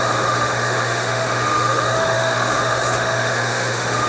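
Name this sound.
electric motor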